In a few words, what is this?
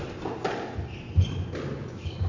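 squash ball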